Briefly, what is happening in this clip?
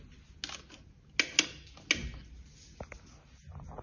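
Sharp clicks from a wall light switch and the clack and thud of an interior door being opened, among rustling bursts.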